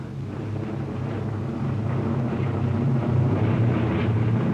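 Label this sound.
aircraft engine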